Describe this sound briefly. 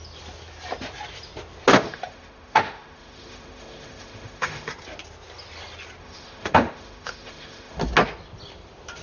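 Scattered knocks and clatter of wooden boards and tools being handled and set down on a plastic workbench.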